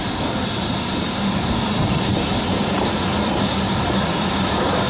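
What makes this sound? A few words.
steam locomotive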